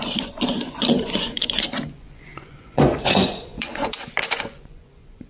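Wooden blocks and a metal clamp being handled and set down on a wooden workbench: a run of wooden knocks and metal clinks, loudest about three seconds in, dying away near the end.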